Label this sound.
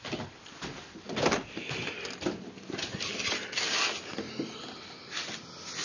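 footsteps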